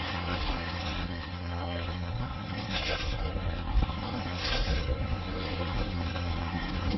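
Water swishing and draining through a long-handled mesh sand scoop as it is shaken in shallow water to sift sand from shells, with two brief stronger swishes near the middle. A steady low rumble runs underneath.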